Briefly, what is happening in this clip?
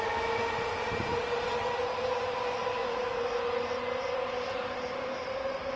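Trenitalia E.464 electric locomotive pushing a double-deck train away from the platform: a steady electric whine whose tones rise slowly in pitch while the whole sound fades as the train draws off.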